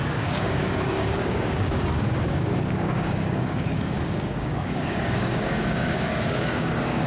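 Street traffic noise: a steady rumble of motor vehicles passing on the road.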